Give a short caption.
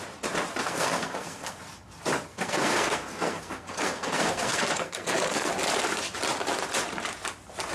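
Knocks and rustling movement.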